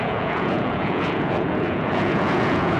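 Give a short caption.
Jet noise from four USAF Thunderbirds F-16 Fighting Falcons flying past in formation.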